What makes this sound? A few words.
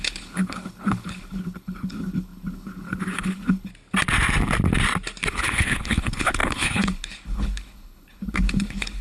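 paintball gun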